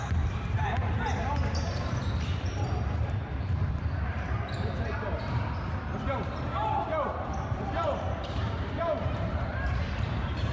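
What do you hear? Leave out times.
Basketball game sound in a gym: a basketball bouncing on the hardwood court, with players' and spectators' voices calling out, echoing through the hall.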